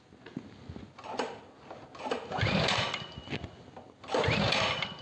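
Recoil pull-starter of a new Lifan 8 hp KP230 petrol engine pulled twice, each pull about a second long with a rising whir as the engine turns over. The engine does not catch on this first start.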